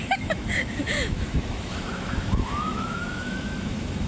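A single smooth tone rising in pitch and levelling off, lasting about a second and a half, starting about two and a half seconds in, over a steady low rumble, with a few brief voice fragments at the start.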